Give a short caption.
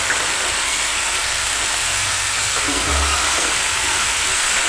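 Chopped carrots and peas sizzling in hot masala in a kadhai: a steady frying hiss, with a few faint clicks as they are tipped in and stirred with a wooden spatula.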